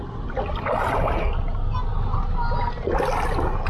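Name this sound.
water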